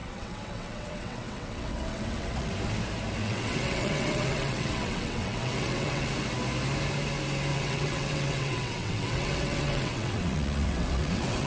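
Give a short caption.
Diesel engine of a JCB 3DX backhoe loader running under load, revving up and down repeatedly as the machine works and drives.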